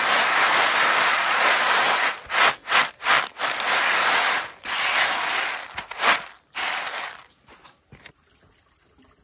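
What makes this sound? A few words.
seeds in tray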